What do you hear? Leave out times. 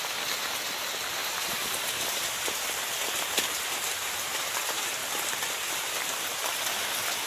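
Steady rain: an even hiss with scattered faint ticks of drops.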